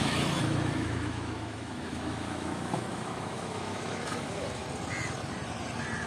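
A motor vehicle passing, loudest at the very start and fading away over about two seconds, leaving a steady low rumble of outdoor background.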